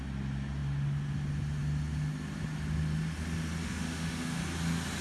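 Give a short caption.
Heavy freight train approaching through the station, its low rumble growing steadily louder.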